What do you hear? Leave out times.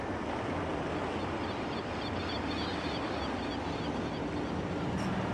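A steady rushing wash of noise.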